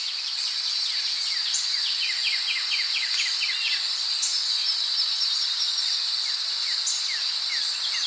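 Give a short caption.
A steady high insect trill runs throughout, with birds chirping in quick runs of notes several times.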